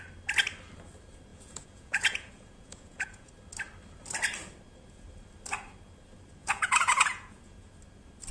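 White-eared bulbul giving a scattered series of short, sharp calls, with a longer run of notes about six seconds in.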